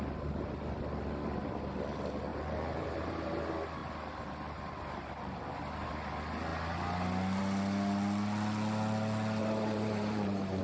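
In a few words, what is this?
airboat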